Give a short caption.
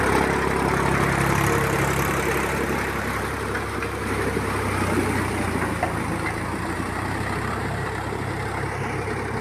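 A farm tractor's diesel engine running steadily under load as it puddles a flooded paddy field on iron cage wheels, with the churn and splash of muddy water.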